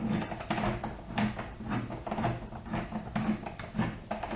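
Socket wrench ratcheting on a 12 mm bolt as it is loosened: a run of sharp metallic clicks, about three or four a second.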